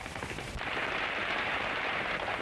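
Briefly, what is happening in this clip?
Hoofbeats of galloping horses and a runaway stagecoach.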